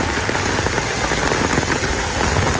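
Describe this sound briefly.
Heavy rain pelting a sheet of standing water on a paved street: a dense, steady patter of countless drops splashing.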